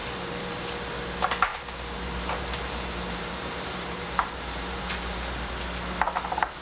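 Masking tape pulled off the roll, torn and pressed onto wood veneer: short crackly rips and taps about one and a half seconds in and a quicker cluster near the end, over a steady low electrical hum.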